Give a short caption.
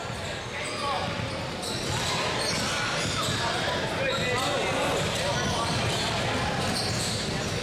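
Indoor basketball gym during a game: many voices talking and calling out across a large echoing hall, with basketballs bouncing on the hardwood floor.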